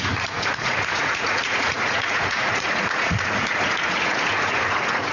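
Audience applauding: many hands clapping steadily in a dense patter, easing off near the end.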